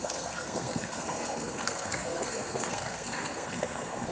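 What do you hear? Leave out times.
Steady rush of water with many small splashes from a dense crowd of tilapia churning at the surface of a flowing-water pond.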